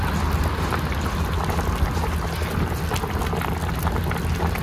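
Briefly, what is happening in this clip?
Stuffed eggplants and peppers in tomato sauce bubbling in a metal pan over a wood fire, with small crackles from the fire.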